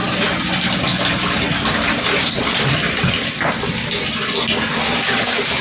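Water splashing and sloshing as empty plastic bottles are rinsed by hand in a basin, with a few knocks of the bottles around the middle.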